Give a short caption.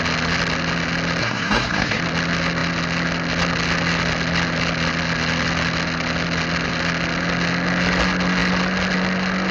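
Engine of a vehicle driving along a road, running at a steady pitch under loud wind and road noise.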